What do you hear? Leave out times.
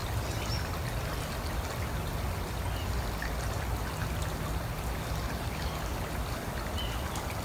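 Steady low outdoor background noise.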